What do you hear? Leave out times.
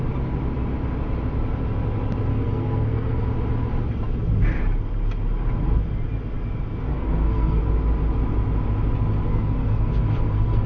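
Truck engine running with a steady low rumble as it drives slowly over snow-covered roads, picked up by a camera on the outside of the hood, with a few faint clicks.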